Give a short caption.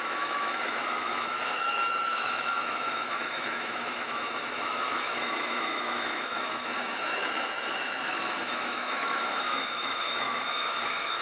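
Ryobi circular saw running continuously as it is pushed lengthwise through a cedar deck board, ripping it along a marked line.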